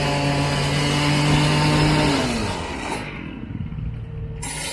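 Gas-powered cut-off saw running at a steady high speed, then throttling down and winding off about two and a half seconds in. A short burst of hiss follows near the end.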